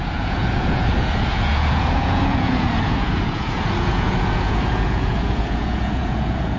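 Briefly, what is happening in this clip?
Diesel engine of a MAN TGA 40.400 6x4 truck tractor, a six-cylinder, running steadily as the truck drives around, its pitch slowly rising and falling with speed.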